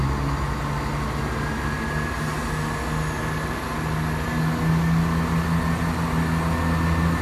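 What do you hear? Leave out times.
A diesel train's engine idles.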